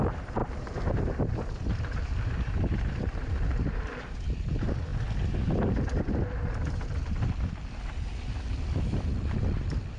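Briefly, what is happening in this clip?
Wind buffeting the on-bike camera's microphone during a fast mountain-bike descent of a dirt singletrack, under a low rumble of tyres on dirt and a constant fine rattle from the bike over rough ground.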